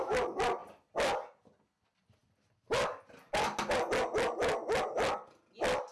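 Dog barking at the closed front door as if at a visitor. There is a quick run of barks, a pause of about a second and a half near the middle, then another run and a single bark near the end.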